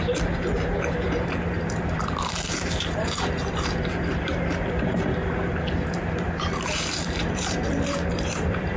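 Close-up biting and chewing of crispy batter-fried eggplant, in bursts of crunching about two and a half seconds in and again around six and a half seconds in. A low steady hum runs underneath.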